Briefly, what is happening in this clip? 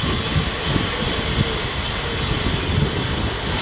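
Snaefell Mountain Railway electric tramcars running along the track, a steady rumble with wheels clicking over the rail joints.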